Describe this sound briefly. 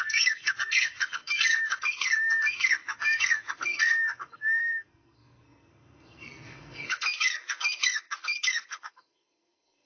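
Grey francolin calling.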